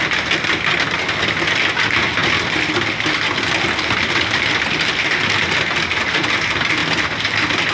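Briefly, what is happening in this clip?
Hailstorm: hailstones pelting down in a dense, steady clatter, with no rain falling.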